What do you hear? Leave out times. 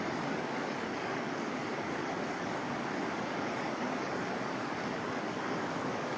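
The Swat River rushing past in fast, turbulent whitewater: a loud, steady, unbroken wash of water noise.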